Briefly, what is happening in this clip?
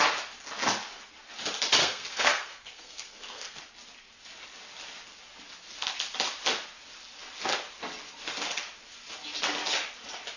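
Plastic bubble wrap crackling, rustling and tearing in quick irregular crackles as it is pulled and cut away from a set of steel exhaust headers.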